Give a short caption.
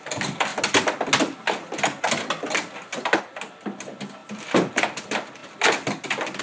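Air hockey puck and plastic mallets clacking rapidly and irregularly against each other and the table's rails, with a dog's claws scrabbling on the tabletop.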